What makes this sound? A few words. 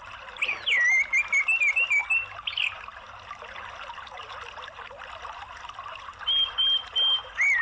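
thrush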